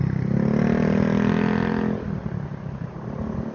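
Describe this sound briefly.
Road traffic on a wet road: vehicle engines pulling away and passing, with tyres swishing on the wet surface.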